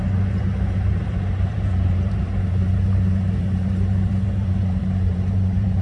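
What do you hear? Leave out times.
Kubota DC70 rice combine harvester's diesel engine running steadily while it cuts and threshes rice: a deep, even drone that holds at one speed throughout.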